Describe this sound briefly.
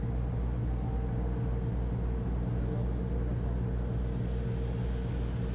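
Diesel engine of a Chao Phraya river tourist boat running steadily under way, a loud low drone with a faint steady hum above it, over the rush of water past the hull.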